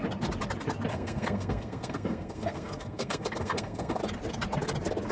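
Spoon beating an omelette mixture inside a steel tumbler: irregular light metallic clinks and taps against the tumbler's wall.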